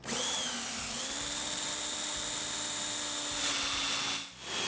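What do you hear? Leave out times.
Power drill with a long bit drilling out rivet holes through an aluminium snowmobile foot-tread board and its support bracket.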